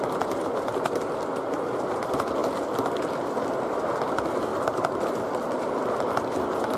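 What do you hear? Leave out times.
O gauge three-rail model freight train rolling past, its box cars' metal wheels on the rails making a steady rumble with scattered clicks over the track joints.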